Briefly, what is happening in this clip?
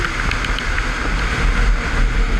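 Yamaha snowmobile engine, heard from the rider's helmet.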